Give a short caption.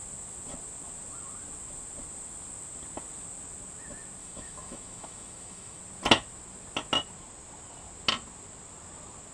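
Scattered sharp metal knocks and clunks as a stripped outboard engine block is tipped onto its side on a workbench and a piston is slid out of its bore.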